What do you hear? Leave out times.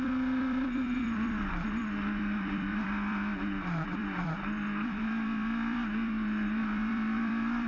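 Racing car engine heard from the open cockpit during a hill-climb run, running hard with its pitch climbing and falling as the driver shifts gears and slows for bends.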